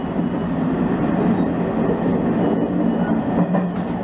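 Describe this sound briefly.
Nishitetsu electric train running, heard from inside the front car: a steady rumble of wheels on rail.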